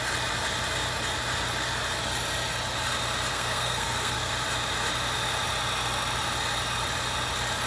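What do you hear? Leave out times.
Electric heat gun running steadily, its fan blowing hot air to shrink heat-shrink tubing over soldered connector wires: an even whir with a low hum and a hiss that does not change.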